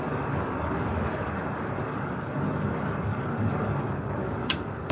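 Steady low mechanical rumble of flight-line background noise, with a few sharp metallic clicks from hand tools shortly after the start and again near the end; the rumble gets louder just before the end.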